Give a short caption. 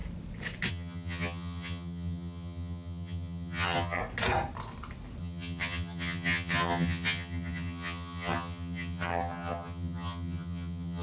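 A hound sniffing hard and scratching at the dirt along the edge of a plywood sheet, going after something beneath it: irregular sniffs and scrapes.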